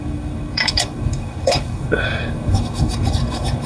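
Small metallic clicks and light scraping as a clutch hydraulic cylinder is worked by hand with a makeshift spring cut from a brake cable: three sharp clicks in the first two seconds, then faint rapid scratching.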